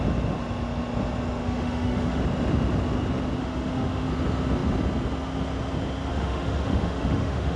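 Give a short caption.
Triumph Tiger 900 Rally Pro's three-cylinder engine pulling on the highway.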